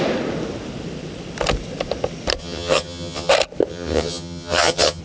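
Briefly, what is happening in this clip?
Suppressed Sig Cross .308 Winchester bolt-action rifle.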